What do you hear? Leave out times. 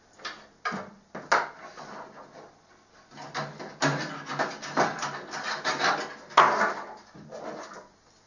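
Irregular clicks, knocks and scraping of hard parts being handled and fitted while a computer is assembled, coming in clusters with short pauses.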